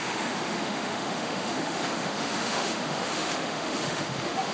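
Ocean surf breaking and washing up the shore, a steady rushing noise.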